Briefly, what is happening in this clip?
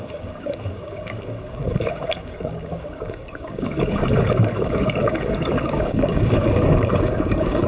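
A scuba diver breathing through a regulator underwater.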